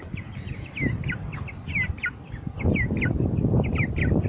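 Young chickens peeping: a run of short high notes, each sliding down in pitch, several a second, over low rumbling noise from wind on the microphone.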